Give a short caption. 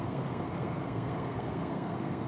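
Steady engine and road noise heard inside a semi truck's cab at highway speed, with a faint thin high whine above it.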